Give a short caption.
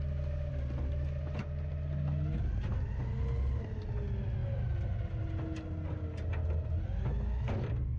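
Garbage truck's engine running loudly, its pitch falling and rising again as the engine speed changes, with scattered sharp clanks and knocks.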